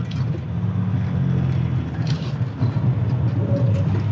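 Jeep Gladiator Rubicon EcoDiesel's 3.0 L V6 turbodiesel pulling steadily under load while the truck claws up a steep dirt hill with its wheels spinning. A sharp click right at the start, then scattered smaller clicks and knocks.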